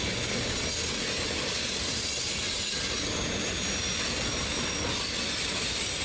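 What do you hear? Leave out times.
Freight cars of a manifest train rolling past, a steady rumble and rattle of tank cars and boxcars on the rails, with thin high metallic squeals from the wheels.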